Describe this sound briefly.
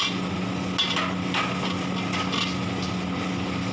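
Sliced onions and whole spices frying in bubbling oil in a large steel kadhai, stirred with a long metal ladle that knocks and scrapes against the pan about half a dozen times. A steady low hum runs underneath.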